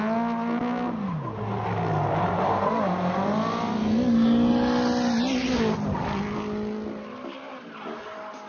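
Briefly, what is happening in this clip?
Drift cars sliding through corners: engines revving up and down over and over as the drivers work the throttle, with tyres squealing throughout. The sound changes abruptly a few times where clips are cut together.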